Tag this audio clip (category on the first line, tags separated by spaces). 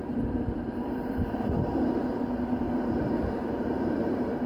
Sound effects > Vehicles
embedded-track moderate-speed passing-by Tampere tram